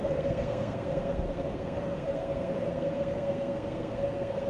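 Steady room hum with one constant mid-pitched tone over a low, even noise, unchanging throughout.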